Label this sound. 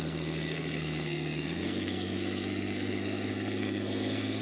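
vehicle engine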